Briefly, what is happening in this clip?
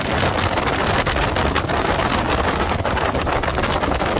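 Harley-Davidson Fat Bob 114's V-twin, fitted with an S&S cam, running steadily at highway cruising speed, a low rumble mixed with heavy wind rush on the phone's microphone.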